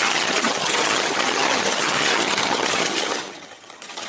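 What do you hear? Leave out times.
Christmas wrapping paper being ripped off furniture and crumpled.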